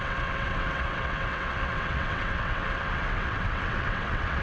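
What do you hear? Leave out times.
Blitz RC Super Skysurfer model plane in flight, heard from its onboard camera: the electric motor and propeller hum steadily at one pitch over a constant rush of wind noise.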